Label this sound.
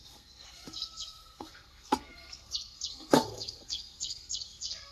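bird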